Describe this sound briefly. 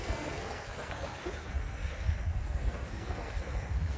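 Wind buffeting the microphone as a low rumble.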